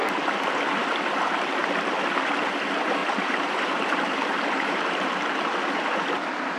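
Steady rush of running water, with a couple of faint clicks.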